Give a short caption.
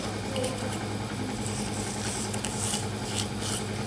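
Close-up crackling and scratching of coarse hair as fingers and a wooden comb pull apart the strands of cornrow braids.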